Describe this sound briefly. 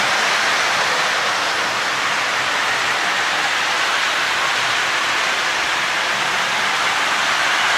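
Electric O-gauge model trains running on three-rail track: a steady, even rolling hiss with no clear beat.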